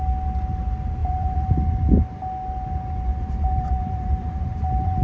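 Low rumble of a vehicle rolling slowly, heard from inside the cab. Over it a single steady high-pitched tone, like a held beep, starts suddenly and carries on with a slight hitch about every second and a quarter. A couple of dull thumps come about two seconds in.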